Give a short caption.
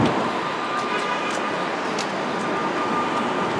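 City street traffic noise.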